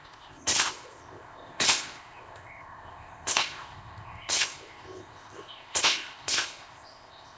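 A string of eight gunshots, roughly one a second, with two pairs coming closer together, fired in a timed run at a row of knock-down flap targets. Each is a sharp crack with a short echo.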